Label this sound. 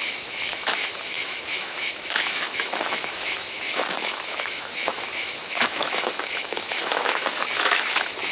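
twig snapping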